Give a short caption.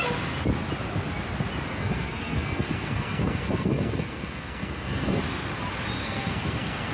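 City street traffic noise: a steady wash of passing cars and engines, with indistinct voices of passers-by.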